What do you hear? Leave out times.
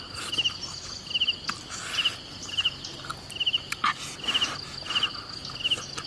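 Insects calling steadily: one repeats a short chirp at a regular pace and another keeps up a continuous high trill.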